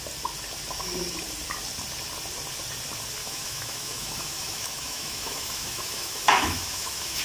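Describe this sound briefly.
Samosas deep-frying in oil in a wok on a low flame: a faint, steady bubbling sizzle.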